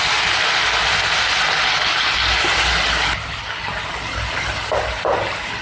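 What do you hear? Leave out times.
Prawns frying in hot oil in a pan.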